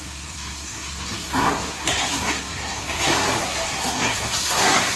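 JCB backhoe loader's diesel engine running steadily while it knocks down a building, with bursts of rattling and crashing debris about one and a half seconds in, after three seconds and near the end.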